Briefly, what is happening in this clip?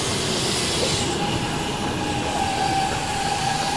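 Electric commuter train running at the station platform.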